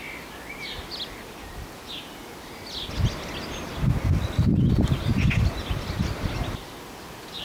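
Outdoor ambience with faint, scattered birds chirping. Low rumbling gusts of wind on the microphone swell up from about three to five and a half seconds in.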